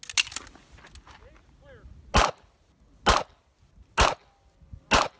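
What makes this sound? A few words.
pistol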